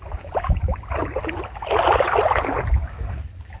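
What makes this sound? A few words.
water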